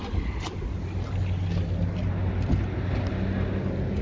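A vehicle engine idling with a steady low hum, with a few faint clicks over it.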